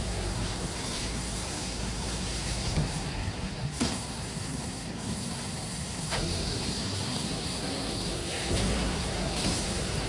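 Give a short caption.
Japanese rotary-plate garbage truck's packing mechanism running, with the truck's engine and hydraulics working as the plate sweeps the hopper, and a few sharp metal knocks.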